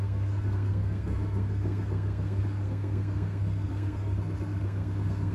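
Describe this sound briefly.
Front-loading washing machine running a wash phase: a steady low hum as the drum tumbles the laundry through water.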